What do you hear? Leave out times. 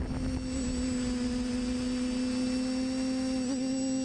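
Electric motors and propellers of a camera drone, heard from the camera on board: a loud steady buzzing hum with a high whine, its pitch wavering and dipping as the motors adjust.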